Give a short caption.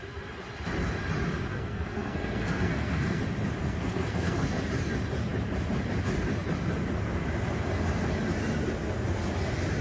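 Freight train of loaded waste-container flatcars rolling past close by: a steady rumble and clatter of steel wheels on the rails.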